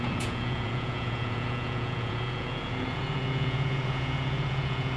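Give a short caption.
Two sharp knocks.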